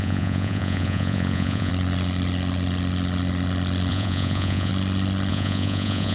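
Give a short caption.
WWII fighter's piston aero engine on a ground run test, turning its propeller at a steady, fairly high power setting.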